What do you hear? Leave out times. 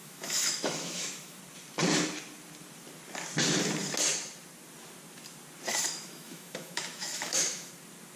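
Knocks and clunks of a PVC tube and a metal cart tube being handled, slid apart and fitted together. There is a series of separate sharp knocks.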